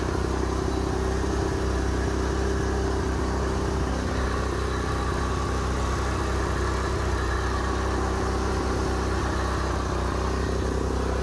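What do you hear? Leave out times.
John Deere riding lawn mower's engine running steadily at an even speed.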